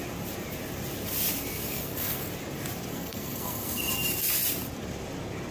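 Steady low rumble of store background noise, with a faint click and a short high beep about three and a half seconds in.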